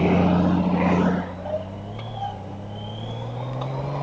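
Honda Gold Wing motorcycle's engine humming low and faintly as the bike pulls out onto the road, louder for the first second and a half, then holding a steady note that rises slowly in pitch.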